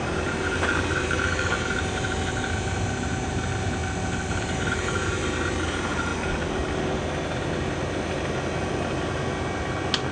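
Refrigeration vacuum pump running steadily, evacuating a heat pump's copper line set to deep vacuum. A single sharp click comes near the end, and the running sound drops slightly after it.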